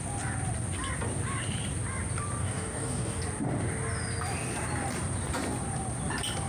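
Animal calls over steady outdoor background noise, with a few sharp knocks and a louder thump about three and a half seconds in.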